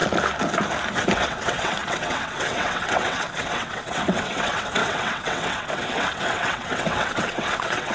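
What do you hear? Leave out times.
A plastic bag worn over a hand crinkles and rustles steadily as it tosses and kneads chopped salted daikon radish with sugar, ginger and chilli in a plastic bowl.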